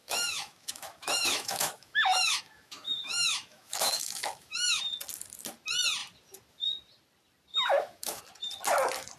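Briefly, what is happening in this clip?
Young francolin (teetar) calling in a run of short chirps.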